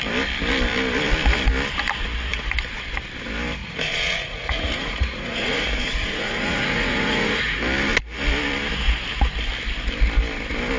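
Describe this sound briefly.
Off-road dirt bike engine heard close from the bike's own mounted camera, its pitch rising and falling continually with the throttle as it rides a rough forest trail. Wind flutter on the microphone and scattered knocks from bumps run underneath, with one sharp jolt late on.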